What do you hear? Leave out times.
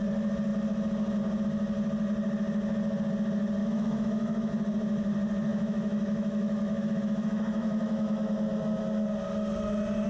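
FPV racing drone's motors and propellers whining loudly and steadily.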